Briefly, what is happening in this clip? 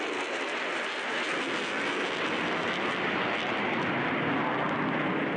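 F-35C Lightning II's single F135 turbofan jet engine as the fighter passes close overhead in a tight turn: loud, steady jet noise.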